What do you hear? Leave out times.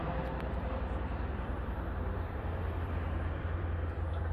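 UVZ EO-5126 crawler excavator's diesel engine running steadily under load as the machine climbs onto a lowboy trailer.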